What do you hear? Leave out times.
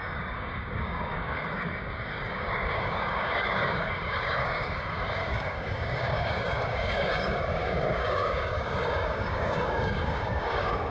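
Airbus A319 airliner's CFM56 jet engines on landing: a steady jet rumble and whine through the approach and touchdown.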